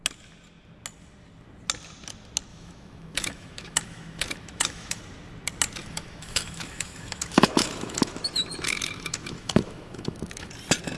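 Camera gear being handled: irregular clicks and knocks of tripod fittings and camera controls, with a louder cluster of knocks about two-thirds of the way through.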